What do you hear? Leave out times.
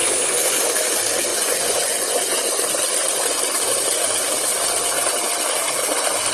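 Water gushing from an outdoor brass tap into a plastic bucket.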